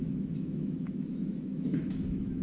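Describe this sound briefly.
A steady low mechanical rumble with a constant hum.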